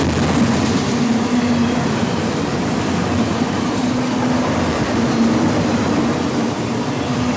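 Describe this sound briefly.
A long freight train of autorack cars rolling past.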